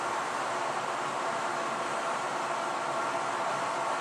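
An E.402 electric locomotive's cooling fans running: a steady, even whir with a few faint held tones in it.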